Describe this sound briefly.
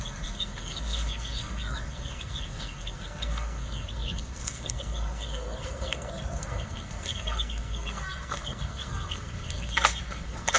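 Five-day-old Javanese village chicks peeping continually in short, high chirps, with the mother hen clucking now and then.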